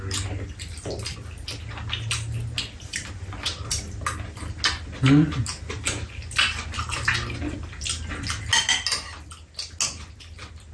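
Two people eating: metal spoons and chopsticks click and scrape against ceramic bowls, with wet chewing and slurping. A short hummed vocal sound, rising in pitch, comes about five seconds in and is the loudest moment.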